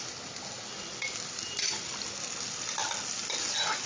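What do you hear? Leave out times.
Marinated chicken pieces going into hot oil and fried onions in a kadai.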